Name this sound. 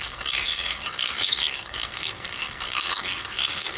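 hand drill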